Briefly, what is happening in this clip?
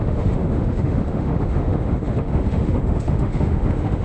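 Wind buffeting the microphone, held outside a moving passenger train, over the steady running noise of the coaches on the track, with scattered faint clicks.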